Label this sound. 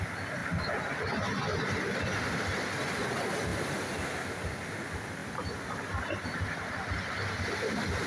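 sea waves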